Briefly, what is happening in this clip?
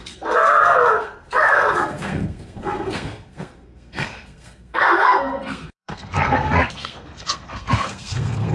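Small white fluffy dog standing up at a glass door and crying out in a long string of pitched calls, some short, some drawn out, their pitch rising and falling.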